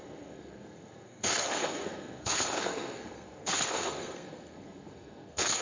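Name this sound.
shotgun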